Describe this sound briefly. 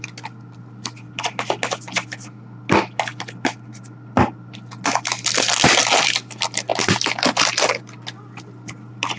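Foil trading-card packs being torn open one after another.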